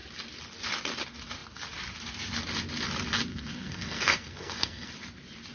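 White tissue paper rustling and crinkling in short, irregular rustles as it is unfolded by hand from around a small wrapped miniature.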